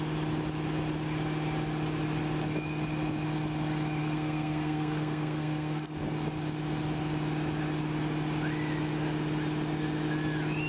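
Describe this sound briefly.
Fire engine's motor running steadily at raised speed.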